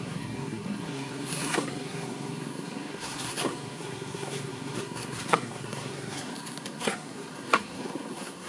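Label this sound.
hammer and chisel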